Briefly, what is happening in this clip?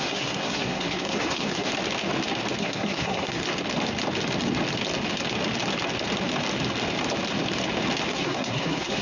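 Hail falling hard on a car, heard from inside the cabin: a dense, steady patter of impacts on the roof and windshield.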